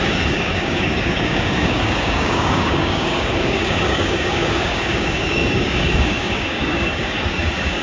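Steady jet-aircraft noise across the airfield: a continuous rumble and hiss with a faint high whine, with wind buffeting the microphone in uneven gusts in the second half.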